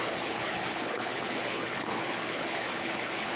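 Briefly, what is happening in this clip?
Tennis balls struck on nearby courts: about four sharp pops.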